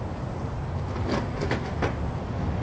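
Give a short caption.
Skateboard on pavement.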